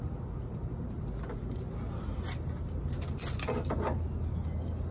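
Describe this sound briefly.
Scattered light clicks and taps of parts being handled on a stainless steel Weber Genesis II LX gas grill's front control panel during assembly.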